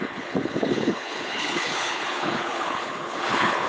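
Boeing 787-9 Dreamliner's GEnx turbofan engines on final approach, a steady jet rush with a high fan whine, swelling louder near the end as the aircraft comes closer.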